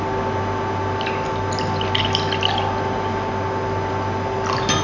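Juice poured from a large plastic bottle into a drinking glass: a faint trickle and splash over a steady low hum, with a few light clicks near the end.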